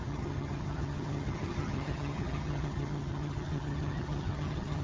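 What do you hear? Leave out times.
Diesel locomotive engine idling: a loud, steady low drone with a constant hum.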